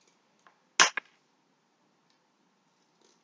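Scissors snipping through toilet-roll cardboard: one sharp snip about a second in, with a smaller click right after it.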